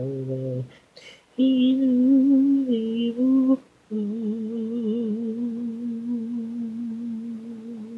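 Wordless a cappella vocal harmony: held sung chords broken by two brief pauses, then a long final note with slight vibrato that fades out near the end.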